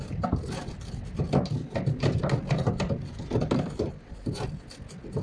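Irregular clicks and scrapes of a hand tool poking and working inside a washing machine's plastic drain pump fitting, over a steady low rumble.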